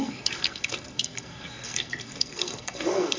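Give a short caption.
A wooden spoon stirring thick curry in a pot, working freshly added coconut milk into the sauce: continuous wet stirring and sloshing with frequent small clicks.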